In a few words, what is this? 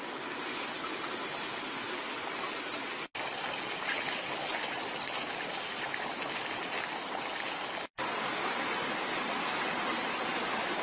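stream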